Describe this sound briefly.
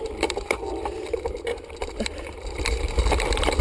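Mountain bike riding down a rough dirt singletrack: a steady rumble of knobby tyres on dirt and leaf litter with wind buffeting the camera's microphone, broken by frequent clattering knocks from the bike over rocks and roots.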